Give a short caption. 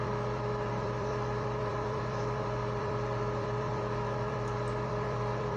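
A steady electrical hum with a few constant low tones and a faint even hiss, unchanging throughout.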